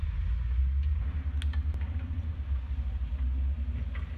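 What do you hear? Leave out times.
Jeep Wrangler TJ engine running at low revs as the Jeep rock-crawls over boulders, a steady low rumble.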